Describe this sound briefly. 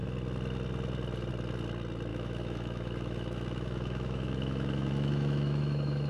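A heavy vehicle's engine sound running steadily, dubbed over the silent toy trucks.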